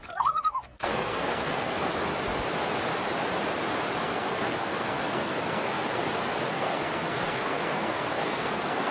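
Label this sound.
waterfall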